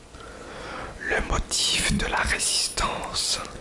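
Close-miked whispering: a voice reading aloud in French. It starts about a second in, after a quiet pause, and runs in breathy phrases with short gaps between them.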